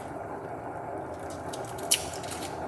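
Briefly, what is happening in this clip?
Saucepan of water heating on an electric hotplate toward the boil.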